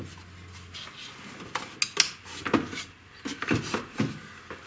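Small tools and parts handled on a workbench: a run of light clicks and taps with some rubbing, several close together in the second half.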